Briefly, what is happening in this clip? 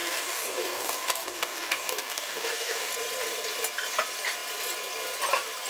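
Fast-forwarded sheet-metal workshop noise: a dense, rapid clatter of small clicks and scraping from tools and metal being worked.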